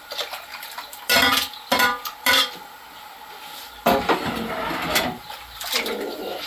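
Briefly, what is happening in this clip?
Metal spoon and aluminium pots knocking and clinking on a gas stove.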